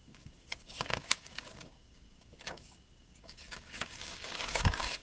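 A picture-book page being handled and turned: a few faint clicks at first, then a paper rustle swelling about three and a half seconds in and ending in a soft thump as the page settles.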